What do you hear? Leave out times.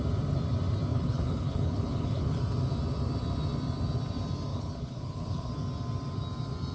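Gas furnace burners lighting.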